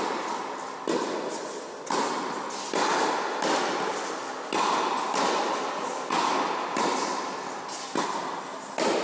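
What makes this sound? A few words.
tennis ball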